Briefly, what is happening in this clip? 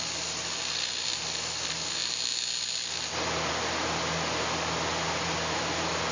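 AC TIG welding arc from a Miller Syncrowave 250 on aluminum while tacking a can together.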